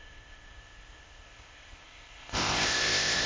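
Helicopter engine and rotor noise heard inside the cabin, steady, with a thin high whine. About two-thirds of the way in it jumps suddenly to a much louder, harsher, steady roar.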